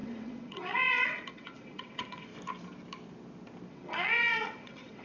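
A domestic cat meowing twice, each meow about half a second long and bending in pitch: once about a second in and again near the end.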